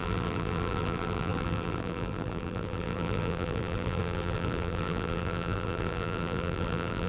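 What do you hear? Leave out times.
Bell 47 helicopter's piston engine and rotor running steadily in cruise flight, heard from inside the cockpit: a loud, even drone with several steady tones over it.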